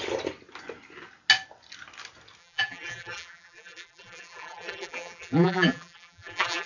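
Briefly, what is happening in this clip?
Wooden chopsticks clinking and scraping against a glass bowl and plates during a meal, in scattered irregular knocks.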